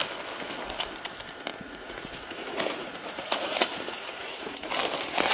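Rustling and crackling of tussock grass and scrub being brushed through and trodden on, with clothing scraping near the microphone: an uneven string of scratchy noises and small snaps, louder in patches.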